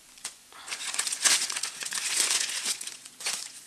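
Plastic packaging crinkling and rustling in the hands, a few light ticks at first and then a steady crackle from about a second in until near the end.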